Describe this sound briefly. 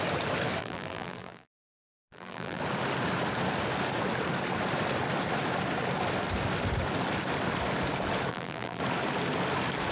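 Steady rush of a river's cascades and small waterfalls pouring over rock.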